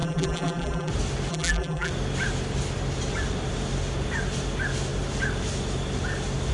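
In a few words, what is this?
animal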